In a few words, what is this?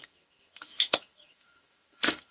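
desoldering pump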